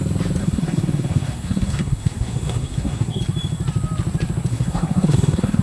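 Small motorcycle engine running with rapid even firing pulses, its note shifting a couple of times and growing louder from about four and a half seconds in.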